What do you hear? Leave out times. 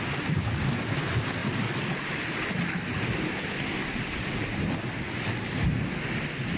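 Sea waves washing and splashing against shoreline rocks, with wind buffeting the microphone in uneven gusts throughout.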